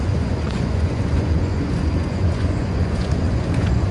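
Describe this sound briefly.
Outdoor ambience: a steady high-pitched insect trill, with scattered short clicks of footsteps on asphalt and a low rumble of wind and handling on the microphone.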